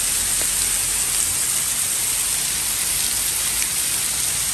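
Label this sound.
rain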